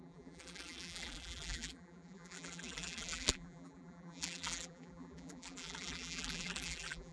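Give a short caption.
Rustling and scraping handling noise as an angler works a fishing rod and spinning reel, in irregular bursts over a low steady rumble.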